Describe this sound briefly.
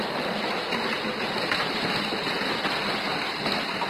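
Heavy hailstorm: hailstones pelting the pavement and street in a loud, steady clatter of countless small impacts.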